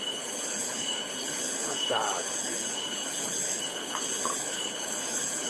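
Steady rush of water over the rocks of a forest stream, with a short trilled call about one and a half seconds in.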